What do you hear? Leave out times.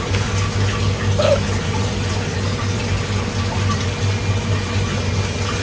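Steady running water with a low, constant machine hum.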